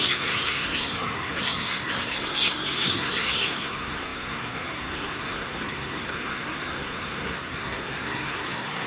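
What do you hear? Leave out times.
Small birds chirping in several short bursts of quick high notes.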